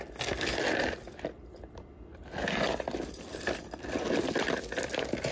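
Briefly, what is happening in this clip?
Crinkling and rustling as a bag of vintage costume jewelry is handled, in several short bursts.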